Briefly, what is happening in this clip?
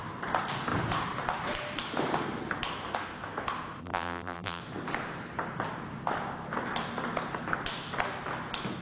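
Table tennis ball in a continuous rally.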